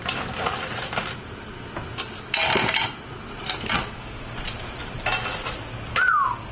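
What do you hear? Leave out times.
Spider crab clusters tossed by hand, a few at a time, into a large aluminum stockpot of boiling water.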